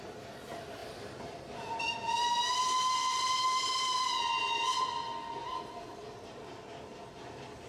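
Narrow-gauge steam locomotive's whistle sounding one long blast of about three seconds, starting about one and a half seconds in, its note dipping slightly just before it stops. Underneath is the steady running of the train's passenger carriages rolling past.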